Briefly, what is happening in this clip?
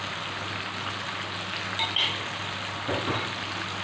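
Chicken pieces frying in sauce in a pan, a steady sizzling hiss under a low hum. A few sharp clinks of a spoon against the sauce bowl and pan.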